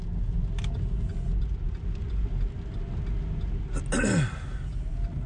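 Steady low engine and road rumble of a Chevrolet car driving, heard from inside the cabin. About three and a half seconds in, a brief louder sound with a falling pitch cuts across it.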